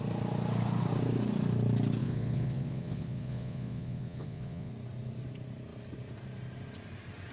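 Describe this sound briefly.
A vehicle passing by.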